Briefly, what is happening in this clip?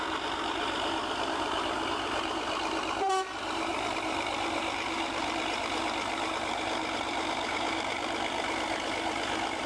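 Diesel shunting locomotive engine running steadily.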